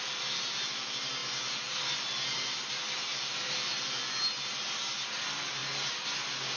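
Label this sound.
angle grinder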